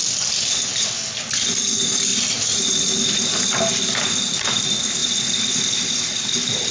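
Kitchen tap running into a sink, a steady hiss, with a few clicks and the scratch of steel wool scrubbing a Bromwell steel skillet to clear label glue and factory oil residue.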